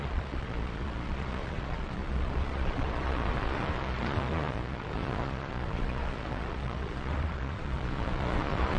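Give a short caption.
Wind and water noise aboard a sailboat under way: rushing water surging and easing, over a steady low rumble of wind on the microphone.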